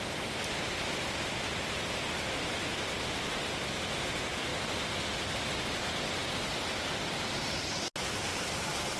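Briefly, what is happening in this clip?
Rocky mountain creek rushing over cascades below a waterfall: a steady, loud wash of falling water.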